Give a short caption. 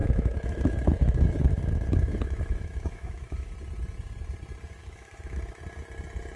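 Tin pop-pop boat's candle-heated steam engine putt-putting in a rapid low pulse.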